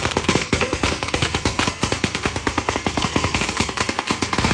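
Ground-launched consumer firework firing a rapid stream of small shots: a fast, even rattle of sharp cracks, around ten a second.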